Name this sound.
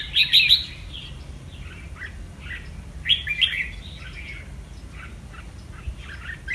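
bulbul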